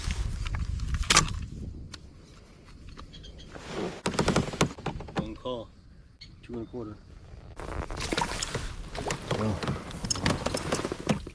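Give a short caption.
Wind rumble and handling knocks on a kayak.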